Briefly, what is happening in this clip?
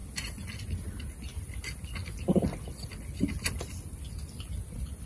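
Vervet monkeys calling faintly in short single calls, four in all.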